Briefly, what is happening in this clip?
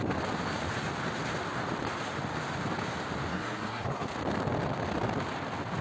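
Strong northeast monsoon (amihan) wind buffeting the microphone steadily, over choppy sea water.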